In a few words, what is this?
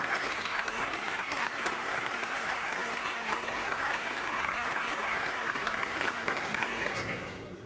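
audience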